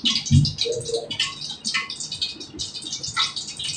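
Hands kneading and squeezing a wet dough of soaked sabudana (tapioca pearls) and mashed potato in a steel bowl, making an irregular patter of small, soft, wet clicks.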